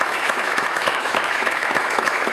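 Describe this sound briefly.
Audience applauding.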